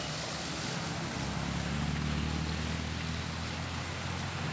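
Cars driving slowly through a flooded street, their tyres splashing through standing water over a steady wash of water noise. A car engine running close by grows louder from about one and a half seconds in.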